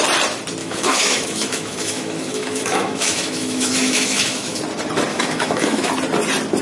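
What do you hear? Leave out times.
Packing tape on a cardboard box being cut with scissors and pulled off, with cardboard flaps rubbed and bent open.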